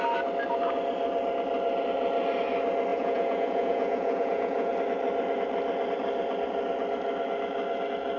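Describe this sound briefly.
Lionel Legacy SW8 model diesel switcher's onboard sound system playing a steady diesel engine sound, over the rumble of the O-gauge train rolling on the track.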